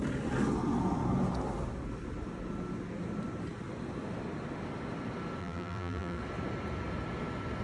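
A sharp click, then a steady low rumble with a faint thin whine, like a vehicle moving.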